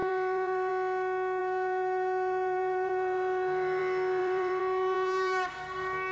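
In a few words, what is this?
conch shell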